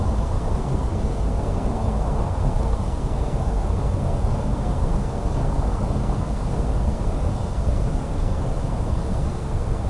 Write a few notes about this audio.
3 minute recording of my back garden recorded on a Yamaha Pocketrak